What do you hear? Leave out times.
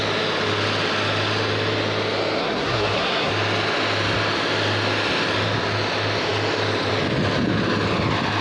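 Engine of a railway track-laying gantry machine running steadily, with a constant low hum and a few dull knocks.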